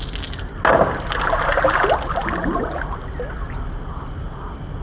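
A Diwali rocket's charge exploding with one sharp bang about a second in, followed by about two seconds of crackling and splashing water. The rocket blew up after travelling only a short way.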